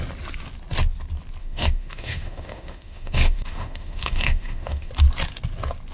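Gloved hands squeezing and folding soft butter into sticky whole wheat bread dough in a wooden bowl: irregular wet, sticky squelching and tearing of the dough, with a few low thumps.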